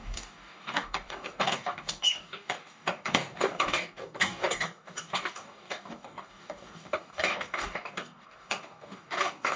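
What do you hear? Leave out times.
Socket ratchet clicking in quick bursts with short pauses, mixed with metal clinks of tools and bolts, as the bolts holding a motorcycle's heat shield panel are undone.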